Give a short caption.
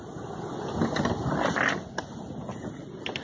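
Handling noise as a phone is carried through a door into a house, with rubbing and several sharp clicks of the door and its latch.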